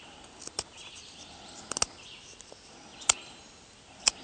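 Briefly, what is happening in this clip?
Knife carving a wooden tent stake.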